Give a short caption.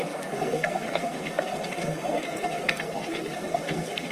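Underwater ambience: a steady, dense bubbling crackle, low and dull, with faint sharp clicks scattered through it.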